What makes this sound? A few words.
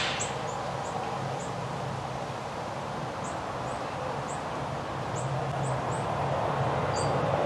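garbage truck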